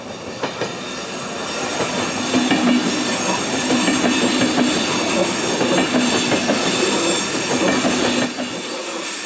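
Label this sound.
passenger train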